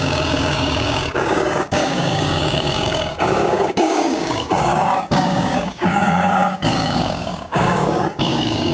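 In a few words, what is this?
tiger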